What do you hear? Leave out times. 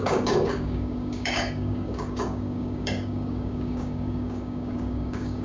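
A fork beating batter by hand in a bowl, clattering against the bowl in fast runs of clicks with short pauses between, to break up lumps in the batter. A steady low hum runs underneath.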